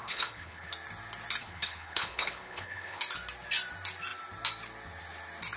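A metal spoon scraping and clinking against a ceramic bowl while scooping out thick condensed milk. About a dozen short, sharp scrapes come at an uneven pace.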